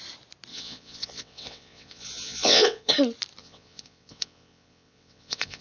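A girl's short, breathy vocal outburst in two bursts about half a second apart, a little under three seconds in. A few faint clicks follow near the end.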